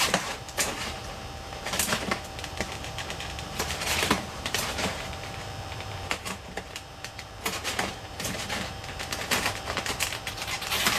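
Hands pulling strips of tape across a Depron foam tube and rubbing them down, giving irregular crackly rustles, scratches and small taps.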